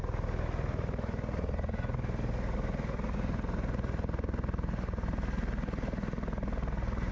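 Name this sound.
helicopter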